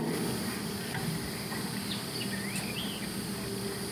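Steady outdoor hiss with faint high chirps from wildlife, and a single short thump just after the start.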